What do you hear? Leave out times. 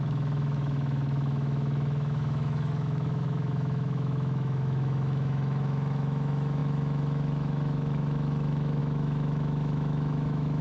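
Inboard engine of a narrow motorized river boat running steadily at cruising speed, a constant low hum, with water rushing and splashing along the hull.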